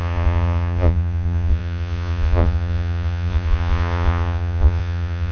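Sailboat headsail being unfurled: a few separate creaks and clicks from the furling gear and lines, over a steady low rumble.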